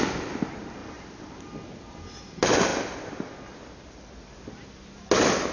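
Aerial firework shells bursting overhead: three booms, one at the very start and then one about every two and a half seconds, each trailing off in a rolling echo.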